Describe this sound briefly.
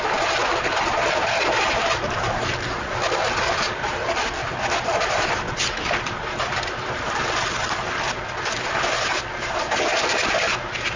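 Hand rubbing and sanding over cured body filler on a pickup body panel: repeated scratchy back-and-forth strokes, uneven in loudness, with a few light clicks.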